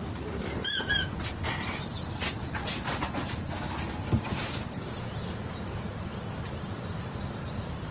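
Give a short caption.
Steady high-pitched chorus of crickets.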